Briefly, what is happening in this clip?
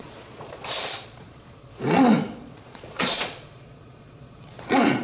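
Karateka's sharp, forceful exhalations, five hissing breaths pushed out in time with his strikes and blocks during the kata, the first the longest.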